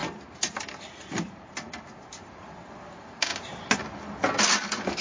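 Scattered clicks and knocks of plastic ceiling fan blades and parts being handled and pulled off, with a louder cluster of clatter near the end.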